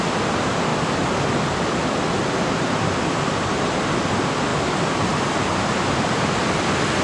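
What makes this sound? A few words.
waterfall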